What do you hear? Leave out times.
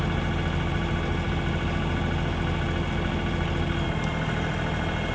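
LS tractor's diesel engine running steadily while the backhoe arm works, its pitch shifting slightly as the hydraulics take load.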